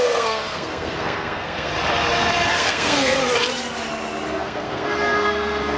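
Formula One cars' turbocharged V6 engines passing at speed on the circuit, the high engine note dropping in pitch as each car goes by: one right at the start and another about two and a half seconds in, with more engine noise from cars further round the track.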